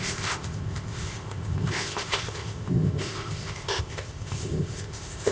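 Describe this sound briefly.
Soft rustling and crinkling of paper and tissue packaging with light taps of cardboard as a small product box is unpacked by hand, over a low steady hum.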